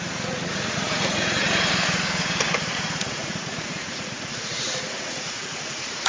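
A low engine hum swells to its loudest about one and a half seconds in and then eases off, over faint rustling as banana leaves are rolled by hand. There are a couple of light clicks.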